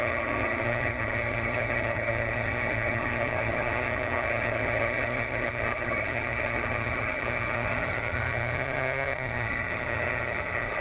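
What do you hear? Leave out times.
Racing kart engine at race pace, heard onboard, its revs repeatedly rising on the straights and dropping into the corners, with the engines of other karts running close by.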